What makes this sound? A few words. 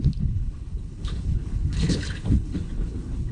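water splashing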